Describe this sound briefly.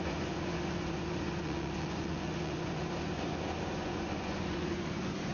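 Yak-52's nine-cylinder radial engine and propeller running steadily, heard from inside the cockpit together with loud airflow noise.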